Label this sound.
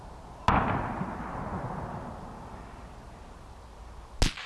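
rifle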